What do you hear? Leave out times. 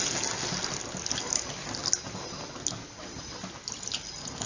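Coconut milk poured in a thin stream into a hot pan of roasted broken wheat and melted jaggery while a wooden spatula stirs it: a steady liquid hiss that fades gradually, with light scraping ticks in the later part.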